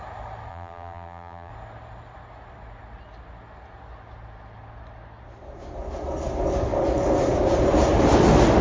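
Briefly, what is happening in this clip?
The noise of a train dies away.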